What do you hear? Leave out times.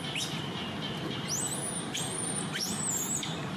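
Young long-tailed macaques giving short, high-pitched squeals, about six in all, each rising sharply, holding briefly and dropping away.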